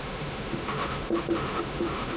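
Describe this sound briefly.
Felt-tip marker pen writing on paper.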